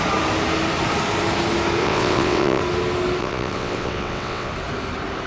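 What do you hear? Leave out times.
Electric commuter train moving through a station, its motors whining in tones that rise in pitch, over wheel and rail noise.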